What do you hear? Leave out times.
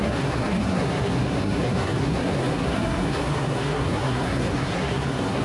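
Steady city street noise: traffic running, with a constant low engine hum.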